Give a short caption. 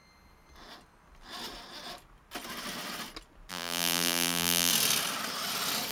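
Small electric motors and gearboxes of a radio-controlled Tonka Cranemaster cable excavator running in short bursts.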